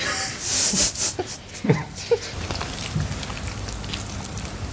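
Hands kneading very wet, sticky pizza dough in a bowl: irregular wet squelches and squishes.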